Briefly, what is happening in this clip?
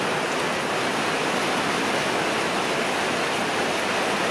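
Steady, even rushing noise of falling water, like a heavy downpour, with no breaks or separate sounds in it.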